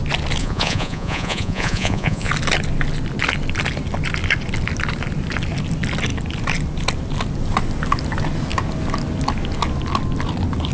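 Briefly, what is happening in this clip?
A Doberman chewing raw meat, with many irregular sharp crunches and clicks of its teeth.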